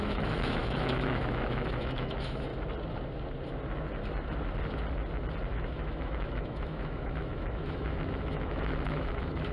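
Opel car's engine running steadily under way, heard from inside the cabin, with a continuous rush of the tyres ploughing through loose snow.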